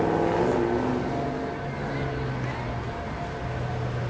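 Steady low hum of indoor shopping-mall background noise, with indistinct voices in the first second and a half.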